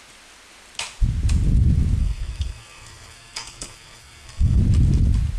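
A few sparse computer keyboard keystrokes clicking as text is typed, with two soft low rumbles between them.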